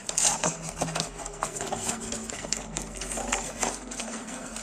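Hands handling and opening a cardboard Pokémon trading-card collection box: scattered soft clicks and light rustles of card and plastic packaging, with one sharper click near the end.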